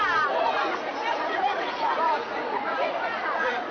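Excited crowd of fans chattering and calling out all at once, many high voices overlapping. One high voice cries out, falling in pitch, at the very start.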